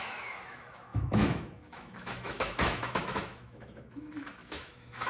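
A heat gun's fan winding down with a falling pitch after it is switched off. Then come irregular rustles, rubs and knocks as vinyl wrap film is stretched and smoothed by hand over a car roof, the loudest a little over a second in.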